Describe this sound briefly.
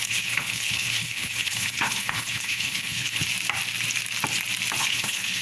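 Sliced red onion sizzling in hot oil in a nonstick frying pan. A wooden spatula stirs the slices, with scattered light clicks as it knocks against the pan.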